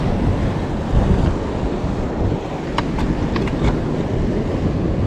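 Strong wind buffeting the microphone over the wash of sea waves on the shore, with a few light clicks around the middle.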